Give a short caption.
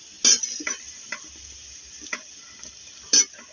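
Hot oil sizzling in a kadhai while a spatula scoops fried potato cubes out of it, with several sharp scrapes and knocks of the spatula against the pan.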